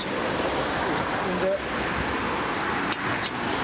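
Uykuluk (sweetbreads) sizzling on a charcoal grill: a steady, even hiss.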